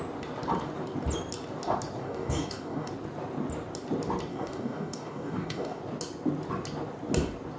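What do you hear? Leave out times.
Beko front-loading washing machine tumbling a wash load of sandals, including Birkenstocks: water sloshing in the turning drum, irregular knocks as the sandals drop against the drum and door, and short squeaks.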